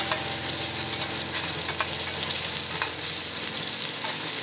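Sliced onions and green chillies sizzling in hot oil in a nonstick frying pan while a spatula stirs them, with a few light scrapes and taps of the spatula against the pan.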